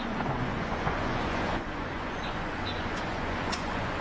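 Street traffic noise: cars passing on a city road, a steady wash of engine and tyre sound.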